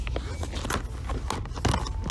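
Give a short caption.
Plastic Blu-ray disc cases being handled.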